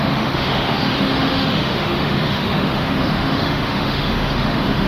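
Open station ambience dominated by a low, steady rumble from a diesel multiple unit pulling away into the distance, with a few faint bird chirps.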